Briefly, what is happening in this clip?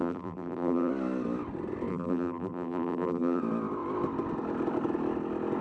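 Yamaha YZ250 two-stroke dirt bike engine under way, revving up and down over and over as the throttle is worked.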